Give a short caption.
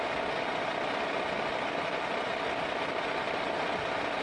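Light two-bladed helicopters hovering and flying low: a steady, loud engine and rotor noise with a faint steady tone in it.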